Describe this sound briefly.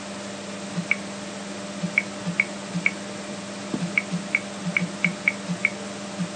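Samsung Galaxy Tab on-screen keyboard giving a short high tick with each key press, about a dozen at an uneven typing pace, each with a soft knock of the fingertip on the glass. A faint steady low hum runs behind.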